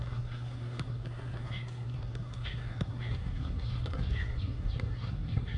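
Steady low hum of a honey bee colony over an open hive, with a scatter of short, high ticks and chirps that come more often in the second half.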